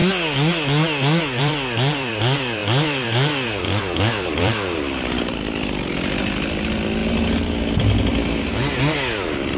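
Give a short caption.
Gas chainsaw cutting through a pine trunk.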